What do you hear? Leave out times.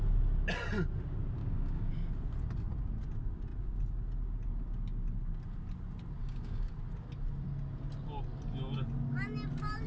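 Car engine and tyre noise heard from inside the cabin while driving at speed, the engine note shifting up and down with the revs.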